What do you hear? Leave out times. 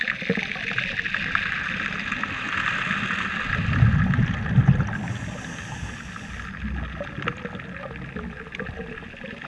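Underwater ambience heard through a dive camera's housing. A scuba diver breathes through a regulator: three loud rumbling gushes of exhaled bubbles, each with a short hiss of breath through the regulator.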